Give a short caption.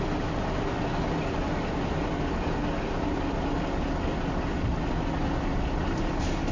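Scania R420 truck's six-cylinder diesel engine running steadily at low revs while the tractor unit reverses under its trailer.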